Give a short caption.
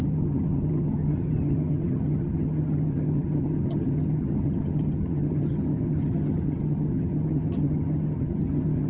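Steady low roar of a Boeing 737-900ER in flight, heard inside the cabin at a window seat over the wing: engine and airflow noise, loud and unchanging.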